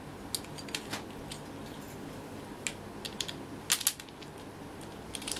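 Small, sharp metal clicks and taps from a bolt and hardware being handled and pushed through a PVC tube, scattered and irregular, with a quick cluster about three and a half seconds in.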